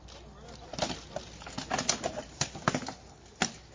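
Armoured combat: a rapid, irregular flurry of about eight sharp knocks as weapons strike shields and armour. It starts about a second in and the last blow lands near the end.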